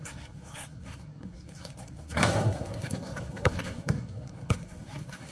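Outdoor pickup basketball: scattered thuds and taps of footsteps and the ball on the court, with a brief loud shout about two seconds in.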